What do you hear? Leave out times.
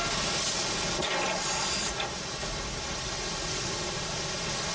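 Steady rumble and wash of a surfaced submarine running through the sea.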